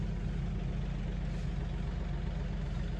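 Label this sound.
engine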